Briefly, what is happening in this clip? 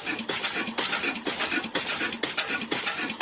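Old stationary diesel engine with a large flywheel running steadily.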